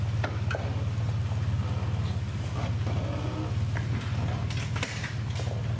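Lifted pickup truck's engine running low and steady as the truck crawls slowly over a stripped car shell, with scattered sharp creaks and cracks from the crushed body.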